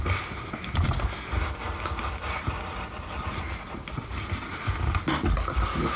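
Pencils scratching on paper as two people draw. There is a light knock about a second in and another pair of knocks near the end, likely hands or pencils bumping the table.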